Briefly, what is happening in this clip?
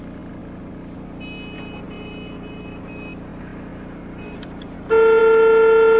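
Car horn sounding in two long blasts.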